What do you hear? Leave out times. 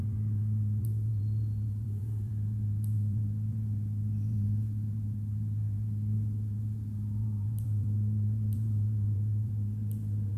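A steady low-pitched drone with a fainter tone about an octave above it, unchanging throughout.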